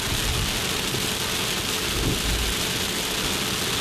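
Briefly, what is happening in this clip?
Suzuki Jimny on the road, heard from on board: a steady engine and road drone with an even hiss over it. Irregular low thumps come through it.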